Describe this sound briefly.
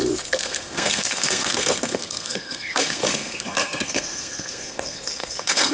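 Dry dead branches being snapped by hand for firewood.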